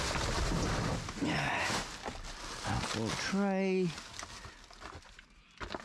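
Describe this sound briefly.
Plastic garbage bags rustling and crinkling as they are rummaged through and shifted inside a steel dumpster, with occasional dull thunks.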